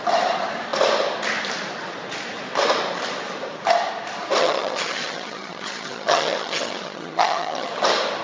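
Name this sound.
percussion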